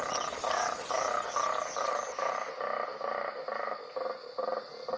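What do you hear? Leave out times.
Colobus monkey roaring.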